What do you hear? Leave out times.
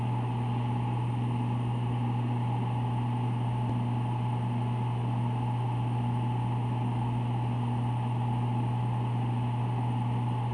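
Hobby CO2 laser engraver running.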